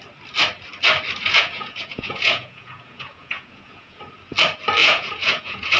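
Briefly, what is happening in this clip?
Small hand blade cutting through red amaranth (lal bhaji) stems and leaves, the cut pieces dropping onto a steel plate.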